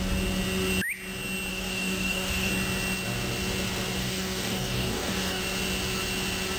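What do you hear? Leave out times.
JACKO J24-T polarizer laminator running.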